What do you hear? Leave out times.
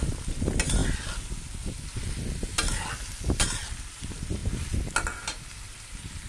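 Metal spatula stirring and scraping chunks of bottle gourd around an aluminium pan, with several sharp scrapes and clinks over the hiss of frying in oil.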